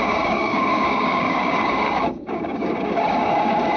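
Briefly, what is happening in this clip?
Scale RC rock crawler's electric motor and geared drivetrain whining as it crawls over dirt and rock, picked up close by a camera mounted on the truck's body.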